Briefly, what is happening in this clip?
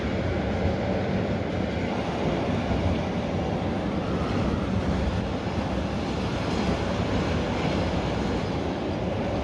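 Freight train of enclosed double-deck car-carrier wagons running past close by, its wheels rolling over the rails.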